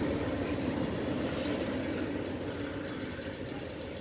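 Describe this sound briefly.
Amtrak Pacific Surfliner passenger train rolling past over the rails, its wheels rumbling and clicking.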